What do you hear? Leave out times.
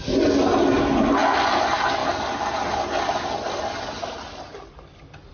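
American Standard Afwall toilet flushed by its exposed chrome flushometer valve.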